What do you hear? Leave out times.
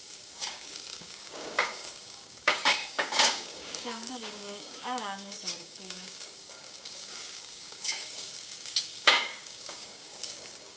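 Meat sizzling on a wire grill rack over a clay charcoal stove, with a steady hiss. Repeated sharp clicks and scrapes of metal tongs against the rack and meat break in as the pieces are turned.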